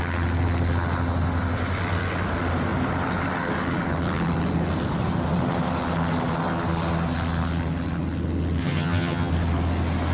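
Bell 206 JetRanger helicopter hovering and turning low, its two-bladed rotors and turboshaft engine running steadily and loudly, with a low hum under broad rotor noise.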